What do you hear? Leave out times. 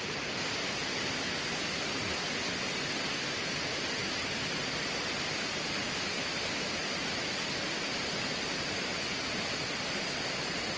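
Mountain stream rushing over rock cascades: a steady, even rush of white water.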